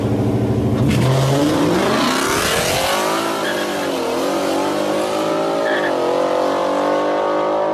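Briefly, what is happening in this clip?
A street-racing car's engine held at high revs.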